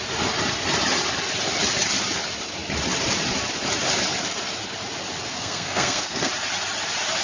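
Numatic Henry vacuum cleaner running, its metal wand sucking sawdust bedding out of a plastic cage tray. The rush of suction is steady, with its hiss swelling and easing several times as the nozzle moves over the debris.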